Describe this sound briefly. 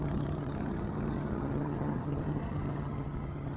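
Honda CB300F single-cylinder motorcycle engine running under way, with heavy wind rush over the microphone.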